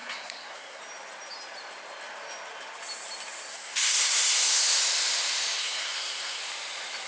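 Class 205 'Thumper' diesel-electric multiple unit running slowly into a station, with a quieter hiss about two and a half seconds in and then a sudden loud air hiss about three and a half seconds in that fades away over the next few seconds, typical of the air brakes being applied as it slows.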